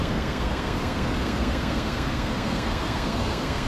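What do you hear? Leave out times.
Steady, even rush of flowing or falling water, unchanging throughout.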